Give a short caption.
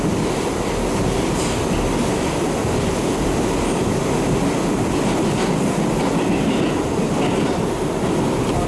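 Inside a 1985 R62A New York subway car running at speed through a tunnel: a steady, loud rumble of wheels on rail and running gear, with scattered clacks over the rail joints.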